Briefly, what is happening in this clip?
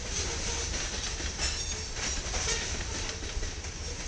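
Union Pacific freight train with a consist of several diesel locomotives rolling past: a steady low engine rumble under the hiss of steel wheels on rail, with scattered clicks as the wheels cross rail joints.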